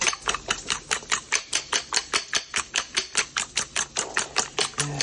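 Metal fork beating eggs in a ceramic bowl, clinking against the bowl in a quick, even rhythm of about five or six strokes a second.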